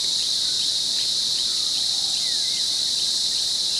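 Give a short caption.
A steady, high-pitched drone of insects from the forest all through.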